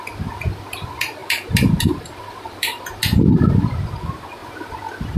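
A kitchen knife scoring soft dough in a steel plate, its blade clicking and scraping against the steel several times, with a few dull thumps, the loudest about three seconds in.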